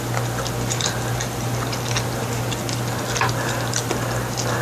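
A person chewing a mouthful of turkey and rice: faint, soft mouth clicks and small wet sounds, over a steady low hum.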